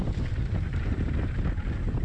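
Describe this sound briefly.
Wind buffeting the camera microphone over the rumble of a mountain bike's tyres rolling fast down a dirt trail, with many short knocks and rattles from the bike over bumps.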